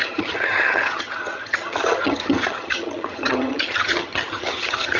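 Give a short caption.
Close-up eating sounds: chewing and lip smacks from chicken curry and rice eaten by hand, as many short, irregular clicks.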